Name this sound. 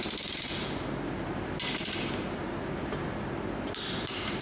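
hand tools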